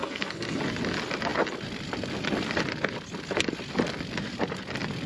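Mountain bike rolling down a loose, rocky trail: tyres crunching over volcanic stones and the bike rattling with many small knocks, one sharper knock a little past halfway.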